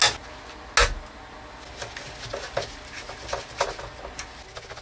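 Screwdriver turning screws inside a plastic cassette-radio cabinet: two sharp clicks in the first second, then lighter irregular ticks and small knocks of the tool and screws against the plastic.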